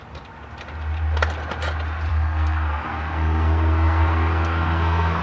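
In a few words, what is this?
vehicle engine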